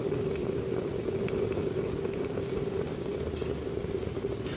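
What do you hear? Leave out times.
Panties burning in a stainless steel pot of milk and honey, with scattered small crackles and pops over a steady low hum.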